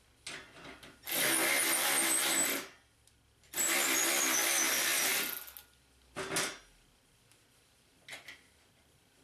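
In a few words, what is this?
power ratchet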